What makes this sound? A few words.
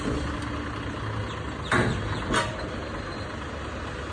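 hook-lift truck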